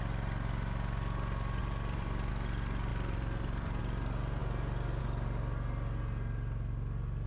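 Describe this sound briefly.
John Deere zero-turn mower engine being started.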